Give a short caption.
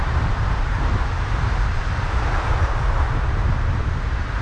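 Steady road and wind noise of a car driving at speed: a constant low rumble with tyre and wind hiss that swells and fades several times as traffic passes.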